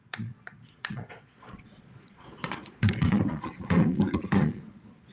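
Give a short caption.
Scattered knocks and thumps in a room.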